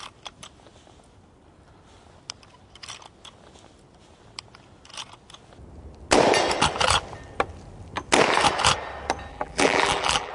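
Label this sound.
rifle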